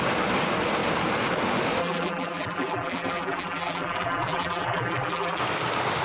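Model diesel locomotives and wagons running on a model railway: a steady whirr and rattle of motors and wheels on the track, with faint clicks over the rail joints. The sound dips slightly about 2.5 seconds in.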